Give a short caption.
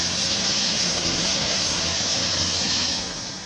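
Diesel multiple-unit regional train approaching and passing under the bridge.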